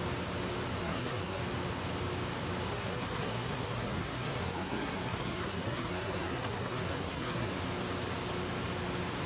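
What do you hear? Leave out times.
Loram rail grinder's diesel power units running steadily while the train stands still: a constant drone with a steady low hum.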